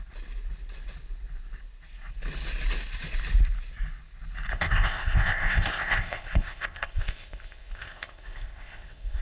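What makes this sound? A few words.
snow sliding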